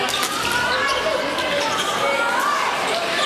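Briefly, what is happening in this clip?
Badminton rackets hitting shuttlecocks on several courts, heard as scattered sharp cracks. Around them is a steady mix of players' and spectators' voices echoing in a large sports hall.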